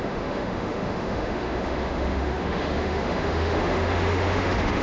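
JR East E131 series electric train approaching slowly, its running noise growing steadily louder, with a low hum coming in about two seconds in.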